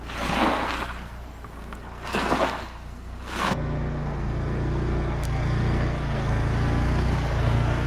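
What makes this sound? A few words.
wind and water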